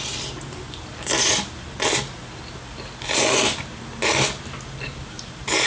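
A person eating Jollibee sweet-style spaghetti close to the microphone: about five short, noisy mouth sounds of slurping and chewing a few seconds apart, over a faint steady low hum.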